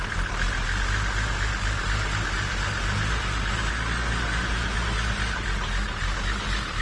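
Range Rover P38 engine idling steadily, just started after a long time standing unused.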